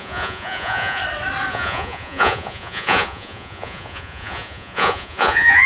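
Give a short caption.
Two metal spatulas clanking and scraping against a steel wok in irregular strikes while chunks of wild boar in rendang paste are stirred and fried.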